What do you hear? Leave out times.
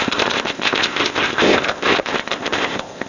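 Nylon backpack fabric rustling and plastic food packets crinkling as items are pushed into the open backpack, a dense run of short scrapes and crinkles.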